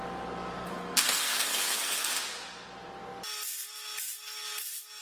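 MIG welder striking an arc for a tack weld on the corner of square steel tubing: a sudden crackling hiss about a second in that lasts about a second and a half, after a steady low hum. After that come short, regularly spaced rasping bursts.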